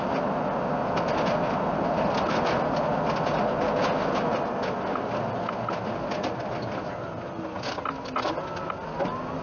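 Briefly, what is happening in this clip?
Iveco Urbanway city bus driving, heard from inside the cab: a steady run of engine and road noise with frequent short rattles and clicks from the interior.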